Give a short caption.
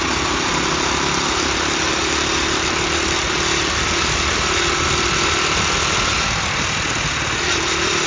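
Honda Dream motorbike's single-cylinder engine running while being ridden, its pitch stepping up and down a few times as speed changes, with rushing wind and road noise over it.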